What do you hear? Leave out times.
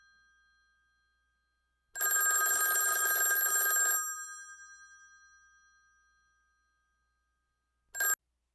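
Old telephone bell ringing.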